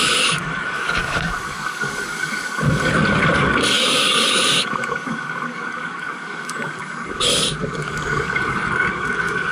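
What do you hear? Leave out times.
A scuba diver breathing through a regulator underwater.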